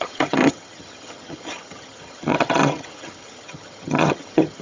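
Needle-nose pliers pushing a wire into the crevice behind a rubber door gasket: a few short squeaks and scrapes, two together near the start, a longer one in the middle and two more near the end.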